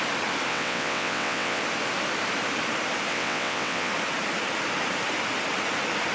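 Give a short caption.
Waterfall spilling over a broad, stepped rock face: a steady, even noise of falling water. It is running at a weak flow, about as low as it gets after weeks with little rain.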